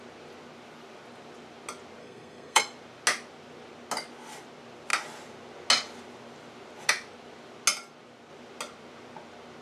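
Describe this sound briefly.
A spoon clinking and knocking against the side of a mixing bowl while stirring sour cream into cooked rotini pasta.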